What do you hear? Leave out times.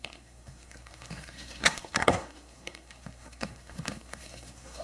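Old vinyl seat cover being worked off a bucket seat frame: irregular sharp clicks and snaps as metal hog rings are cut and pried loose with pliers, with several louder bursts of the old vinyl and foam tearing and crinkling.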